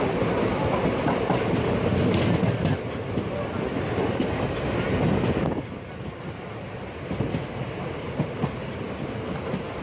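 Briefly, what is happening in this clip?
Indian Railways passenger train coach running, heard from an open doorway: steady rolling noise with wheels clicking over rail joints.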